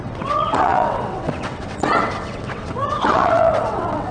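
Tennis rally: a ball struck by rackets three times, about a second and a quarter apart, each hit with a short grunt from the player.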